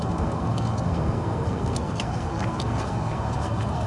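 A tiger chewing meat at close range: scattered wet clicks and smacks of its jaws over a steady low hum.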